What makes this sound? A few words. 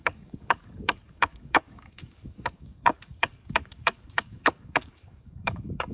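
hatchet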